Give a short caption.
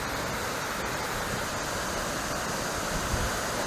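Wachirathan Waterfall's steady rush of falling water, growing gradually louder as it is approached.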